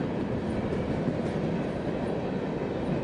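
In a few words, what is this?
freight train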